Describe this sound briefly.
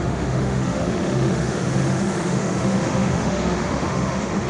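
A large vehicle passing.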